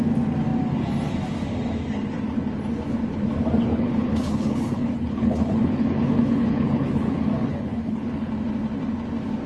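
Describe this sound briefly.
Rear-mounted Cummins ISL9 diesel engine of a 2011 NABI 416.15 transit bus heard from the back seats, running under way with a steady low drone.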